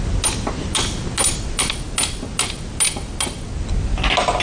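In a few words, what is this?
hammer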